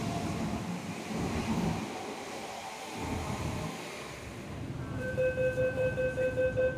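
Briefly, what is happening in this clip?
MTR East Rail Line train pulling into the platform, a steady rumble of wheels and traction equipment that eases as it slows.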